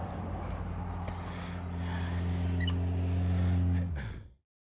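A motor vehicle engine runs steadily at a constant low pitch and grows louder over the last couple of seconds, then the sound cuts off abruptly a little after four seconds in.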